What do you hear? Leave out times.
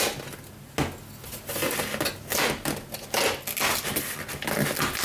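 A blade slitting packing tape on a cardboard shipping box, with irregular scraping, clicking and tearing of tape and cardboard as the flaps are worked open.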